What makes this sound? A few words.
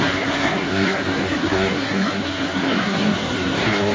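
motorcycle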